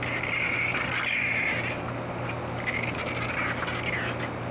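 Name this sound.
raccoon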